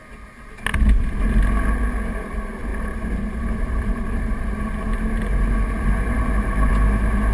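One piston engine of a Piper Navajo starting up: a click about half a second in, then the engine catches and runs with a steady low rumble that slowly grows louder.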